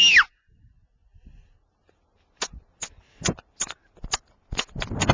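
A girl's high-pitched scream breaks off about half a second in. After a pause comes an irregular run of about a dozen sharp clicks and knocks, closing together into a short rattling patch near the end.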